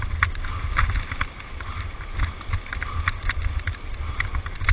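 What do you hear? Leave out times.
Wind buffeting the microphone of a camera on a mountain bike during a fast descent, a steady deep rumble that surges at times. Through it run clattering knocks and rattles from the bike jolting over a rough dirt trail.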